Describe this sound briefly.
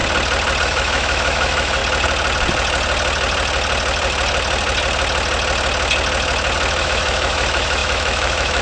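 Older farm tractor's engine idling steadily.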